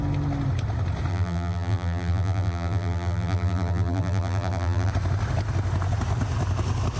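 Two-stroke outboard motor running steadily, a new engine still being broken in, pushing a heavily loaded boat through deep water without getting up on plane. Near the end its pitch rises as it revs up.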